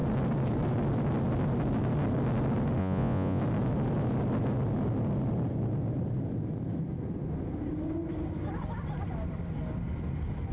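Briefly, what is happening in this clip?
Airliner's wing-mounted jet engines and rushing airframe noise heard from inside the cabin during the landing rollout.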